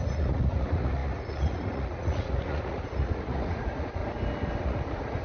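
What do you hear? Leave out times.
Steady low rumble of outdoor background noise.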